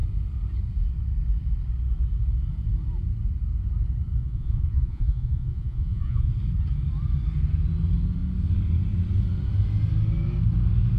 Glenshire, York, UK - Motorcycle Wheelie World Championship 2018...
Motorcycle Wheelie World Championship 2018 ... Elvington ... Standing Start 1 Mile ... open lavalier mics clipped to sandwich box ... positioned just back of the timing line finish ... blustery conditions ... all sorts of background noise ...